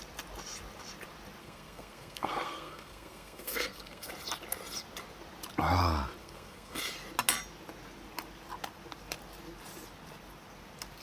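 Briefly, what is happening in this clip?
Close-miked eating: a man chewing and smacking on a mouthful of pork bulgogi, with many quick wet mouth clicks and occasional chopstick taps on the dishes.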